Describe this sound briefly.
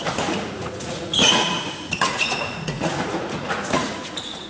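Badminton rally: rackets striking the shuttlecock with sharp pops several times, and shoes squeaking briefly on the gym floor as the players move, echoing in the hall.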